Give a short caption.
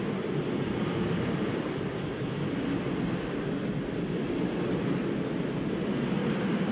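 Freight train of covered hopper wagons rolling past, a steady, unbroken noise of steel wheels running on the rails.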